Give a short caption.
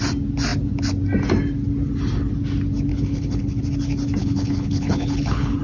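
Pencil scratching on drawing paper as a portrait is shaded.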